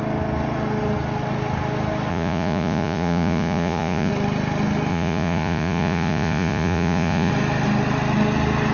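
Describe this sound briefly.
Duricut 820 push lawn mower's 159 cc petrol engine running steadily while cutting grass.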